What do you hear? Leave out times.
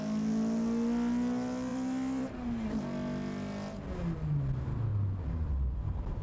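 1992 Honda Accord (CB7) engine fitted with individual throttle bodies, heard from inside the cabin while driving.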